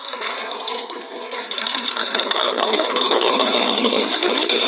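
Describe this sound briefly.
Model steam locomotive and its train running slowly over the track and through a turnout, the small motor and wheels whirring steadily without stalling.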